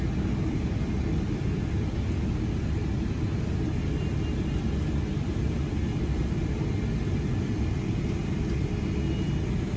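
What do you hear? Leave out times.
Steady cabin noise inside a Boeing 777-300ER on final approach: a low, even rumble of airflow and the GE90-115B engines, heard from a window seat beside the engine, with faint high tones over it.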